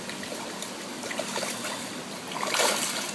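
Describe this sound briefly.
Carp splashing in shallow floodwater as they spawn.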